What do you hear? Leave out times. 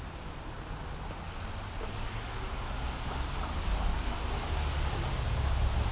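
Steady hiss of city traffic on wet roads in the rain.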